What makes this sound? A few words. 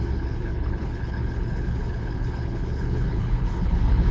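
rumble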